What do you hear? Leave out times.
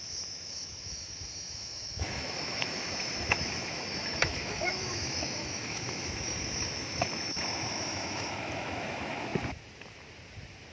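Insects chirring steadily in one high, slightly pulsing band, with a few sharp clicks on top.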